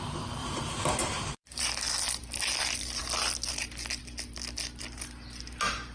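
Plastic spoon stirring and scraping sticky cooked glutinous rice in a metal pot: a run of crackling, tearing scrapes, with one sharp knock of the spoon against the pot near the end.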